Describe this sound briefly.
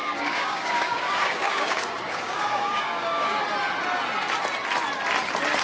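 Ballpark crowd at a softball game: fans' voices calling out and cheering over steady crowd noise, single shouts rising and falling in pitch.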